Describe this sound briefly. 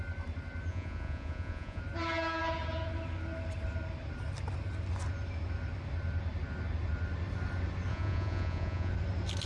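Horn of an approaching 2900-class locomotive sounding one short blast.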